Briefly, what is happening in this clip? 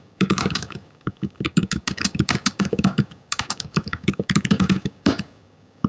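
Computer keyboard typing.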